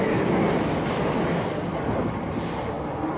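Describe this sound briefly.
Commuter train running, heard from inside the carriage: a steady rumble and rattle of the wheels on the track.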